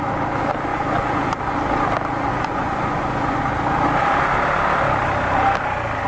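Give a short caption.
Yamaha MT-15 motorcycle's single-cylinder engine running steadily as the bike is ridden, under a steady haze of road noise, with a few brief dips in level.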